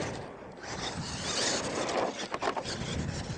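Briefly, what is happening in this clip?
Radio-controlled monster truck running on a loose dirt course, its tyres scrabbling and spraying dirt, with several sharp knocks and clatters as it hits a ramp and tumbles.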